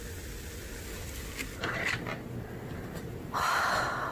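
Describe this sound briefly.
Cola poured over ice, fizzing faintly.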